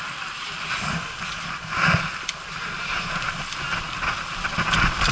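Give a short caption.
Mountain bike ridden fast down a dirt forest trail: tyre and trail noise with wind rushing over the microphone.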